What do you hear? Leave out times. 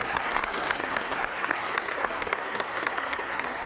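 An audience in a large hall applauding steadily.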